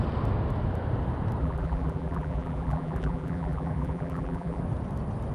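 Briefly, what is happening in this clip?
Steady low, noisy outdoor rumble.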